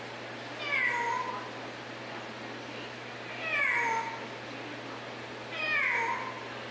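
African grey parrot imitating a cat's meow: four falling meows, each under a second long, about two seconds apart.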